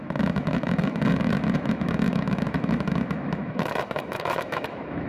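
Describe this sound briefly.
Fireworks going off in a dense barrage: a rapid, continuous run of small bangs and crackles.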